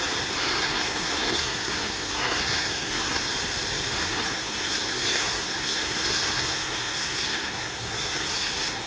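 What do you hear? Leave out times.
Steamboat Geyser venting steam.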